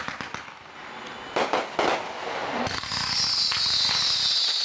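Fireworks going off: light crackling, then two sharp bangs about half a second apart, followed by a long, high whistling hiss that slowly falls in pitch.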